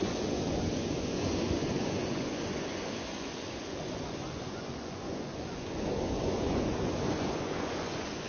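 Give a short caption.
Small sea waves washing onto a pebble beach.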